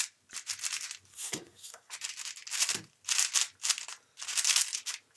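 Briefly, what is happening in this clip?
Moyu Aolong V1 3x3 speedcubes being turned fast by hand.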